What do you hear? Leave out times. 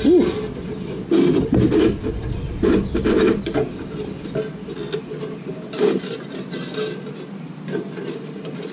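Nichrome wire being threaded and pulled through the metal cutter grid of an ice maker: irregular scraping and rubbing, with sharp clicks of wire against metal.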